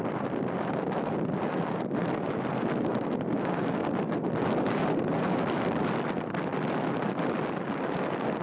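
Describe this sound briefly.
Heavy wind buffeting the microphone on a moving motorbike, with the bike's engine running underneath.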